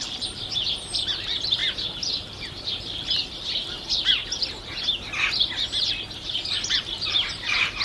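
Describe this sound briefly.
Dense chorus of songbirds singing quick high trills and twitters.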